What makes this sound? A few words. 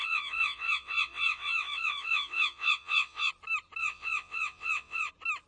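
animal call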